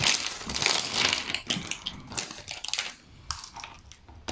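Small plastic parts being handled: LED bulbs taken from a plastic bag and pushed into a plastic diamond-painting lamp, with light rustling and sharp little clicks. The clicks come thick at first and more spread out in the second half.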